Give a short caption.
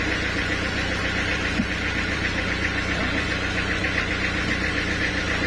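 A sawmill engine running steadily with a fast knocking beat.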